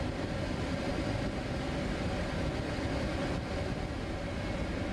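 Steady rushing of airflow over a glider in flight, heard inside the closed cockpit, with a faint steady tone underneath.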